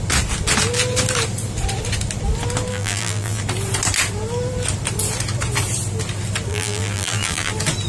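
Light clicks and taps as LED backlight strips and the reflector sheet are handled inside an opened LED TV's back panel, the sharpest click about a third of a second in and another about four seconds in, with a quick run of clicks near the end, over a steady low electrical hum.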